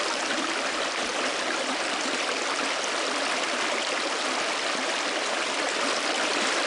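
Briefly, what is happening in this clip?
Shallow stream running over stones, a steady rush of water.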